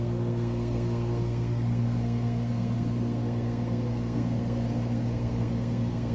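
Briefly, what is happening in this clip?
Cabin drone of the Cessna 340's twin turbocharged six-cylinder piston engines and propellers in cruise flight, heard from inside the cockpit. A steady, loud hum, with a few higher tones in it that fade in and out.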